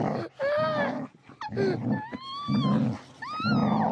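A small fluffy dog growling and snarling in rough play, in short harsh bursts, mixed with several drawn-out high-pitched squealing cries that rise and fall.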